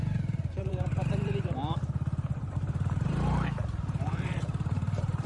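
Hero Splendor motorcycle's single-cylinder four-stroke engine running steadily under way, a fast even pulsing exhaust note, with a voice briefly over it.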